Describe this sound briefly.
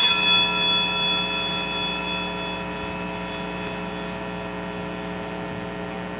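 Altar bells rung at the elevation of the chalice during the consecration.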